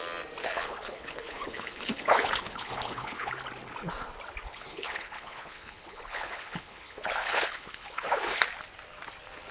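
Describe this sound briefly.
Wading and splashing through a shallow stream.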